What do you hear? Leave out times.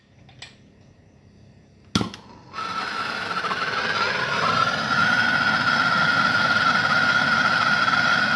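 Handheld gas blowtorch burning steadily with a loud hiss and a steady whistling tone as it heats an aluminium refrigerator cooling coil for soldering.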